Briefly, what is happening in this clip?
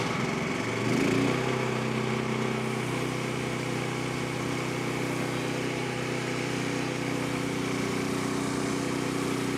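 Small gasoline engine of a Frontier OS23 portable band sawmill running steadily while the band blade cuts along a white oak log.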